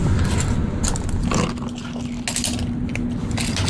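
Clicks, knocks and clatter of tools and parts being handled around a cardboard box, busiest in the first second and a half, over a steady low hum.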